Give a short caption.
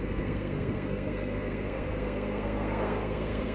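Triumph Explorer motorcycle's three-cylinder engine running at road speed under heavy, steady wind rush on the microphone, with a faint whine that drifts slowly up and down in pitch.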